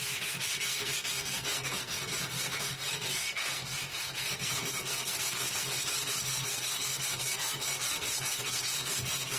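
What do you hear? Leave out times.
Sanding on an axe.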